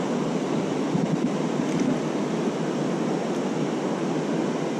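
Steady rush of a shallow river running over rocks, with a few short, low thumps a little over a second in.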